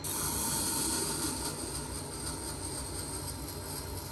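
Tormek T4 water-cooled sharpener's grindstone, graded to 1000 grit, grinding a steel blade held in the jig: a steady hiss of steel on wet stone starts suddenly about a quarter second in over the low hum of the running motor.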